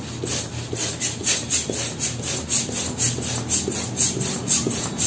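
Hand-held plastic balloon pump worked in quick strokes, about four a second, each stroke a puff of air rushing into a latex balloon as it inflates.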